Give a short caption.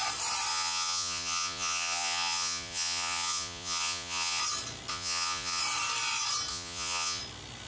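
Small circular saw of an optician's lens-cutting machine cutting a plastic eyeglass lens blank to rough shape. It runs as a harsh rasping in repeated stretches with short breaks as the lens is fed into the blade and turned.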